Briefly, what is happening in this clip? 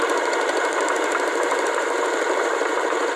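Farm tractor's diesel engine running steadily under load while working a flooded paddy on steel tracks, with a fast, even ticking clatter.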